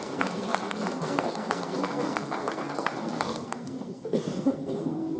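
Audience applauding, a dense patter of many hands clapping mixed with murmuring voices, fading out about four seconds in.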